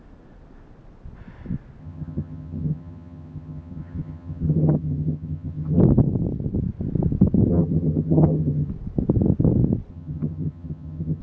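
Wind buffeting a phone microphone: a low rumble that gusts hard from about four and a half seconds in to near the end.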